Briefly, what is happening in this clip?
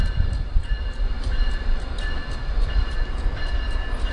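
Subway work train rumbling along the track with rapid clicking from the wheels.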